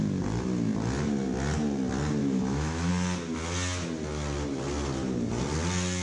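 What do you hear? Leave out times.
Motorcycle engine with a loud exhaust, revved again and again in quick throttle blips, its pitch rising and falling with each blip.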